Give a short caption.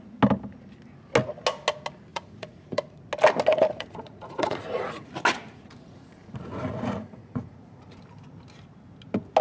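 Reacher grabber handling small plastic toy wheelie bins: irregular knocks, clicks and short scraping, rattling bursts as the jaws clamp, and the bins knock together and slide on the ground, with quiet gaps between.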